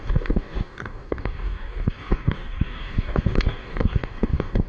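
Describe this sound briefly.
Choppy sea water splashing and slapping against a waterproof action camera riding low on a kitesurfer, over wind rumble on the microphone.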